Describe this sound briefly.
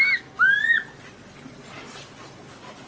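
Newborn macaque crying: about eight short, arched, high-pitched cries in three clusters, a few of them shrill rising squeals. These are the distress cries of an infant left without its mother.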